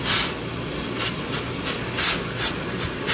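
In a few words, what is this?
cloth wiping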